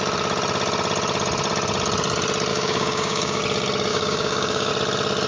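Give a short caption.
Outrigger fishing boat's engine running steadily at a constant speed.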